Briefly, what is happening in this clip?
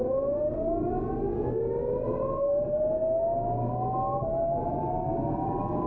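GEC Alsthom GTO-thyristor VVVF inverter of a Seoul Metro 8000-series train accelerating, its whine climbing in pitch in several stepped glides that restart lower as the inverter changes mode. Underneath is the steady running rumble of the train.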